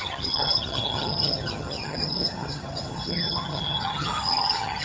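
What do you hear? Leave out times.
African bush ambience.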